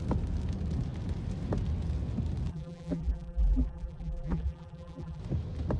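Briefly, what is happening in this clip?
Inside a moving car in rain: a steady low rumble of the car on wet road, with raindrops tapping on the windshield and roof at irregular moments.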